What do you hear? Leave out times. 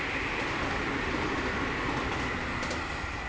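Seibu Railway electric commuter train passing through a station at speed without stopping. Its running noise swells to a peak as the cars go by and fades as it leaves.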